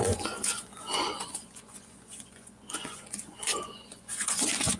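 Comic books being handled: short rustles and light taps, a few near the start and a cluster near the end, with faint soft sounds in between.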